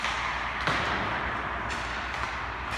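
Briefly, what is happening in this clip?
Ice hockey pucks being shot at a goalie: a dozen or so sharp cracks of stick on puck and puck on pads, net and boards, at uneven intervals. Between them is the hissing scrape of skate blades on the ice, over a steady low hum.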